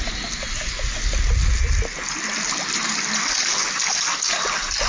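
Water splashing and gurgling at the surface as a Jackall Pompadour Jr. winged crawler-type topwater lure is worked across a pond, with sharper splashes about three and a half to five seconds in. A low rumble sits under the first two seconds.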